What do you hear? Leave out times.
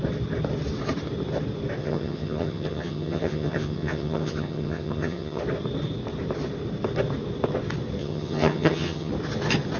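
Pen tip scratching and ticking on paper while letters are written by hand: a quick, irregular run of short strokes, with a few sharper taps as the pen is set down, over a faint steady hiss.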